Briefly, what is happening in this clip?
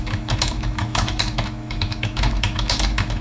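Typing on a computer keyboard: a faint, quick, irregular run of keystrokes, with a low steady hum underneath.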